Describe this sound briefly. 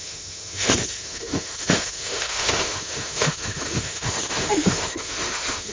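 Cotton fitted sheet rustling and swishing as it is pulled over the mattress corners, tucked and smoothed by hand.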